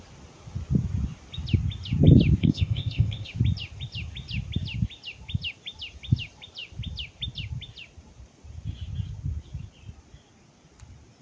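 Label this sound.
bird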